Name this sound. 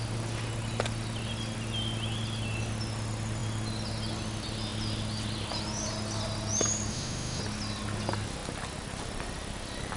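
birds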